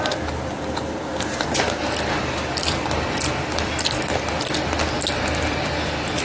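Gas stove burner running under a steel pan of Maggi noodles in water: a steady low rumble with scattered small crackles and pops from the heating water.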